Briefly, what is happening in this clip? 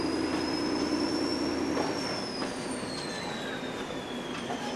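SNCF BB 67400-class diesel locomotive pulling passenger coaches away at low speed, its engine running with a steady low hum.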